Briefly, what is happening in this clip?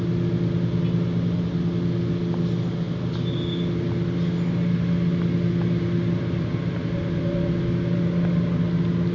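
Steady low mechanical hum holding a constant pitch, with a few faint, short high chirps over it.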